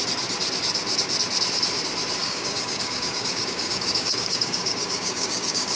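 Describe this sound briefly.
Coloured pencil rubbing on paper in light shading strokes. A steady high cricket trill of rapid pulses carries on underneath.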